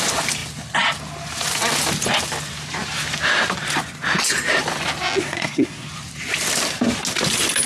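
Close rustling and brushing of clothing and dry cane stalks, with scattered clicks and knocks.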